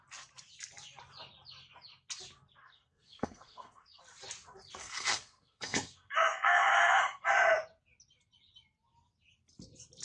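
A rooster crowing once, loudly, for about a second and a half starting about six seconds in. Before it there are light splashes and sloshing of water in a steel bowl as a baby monkey is washed.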